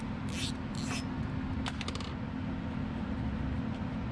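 Ratchet wrench and socket clicking and clinking on metal while loosening the nuts that hold a small generator's air cleaner assembly. A few sharp clinks come in the first second, then a quick run of clicks about two seconds in, over a steady low hum.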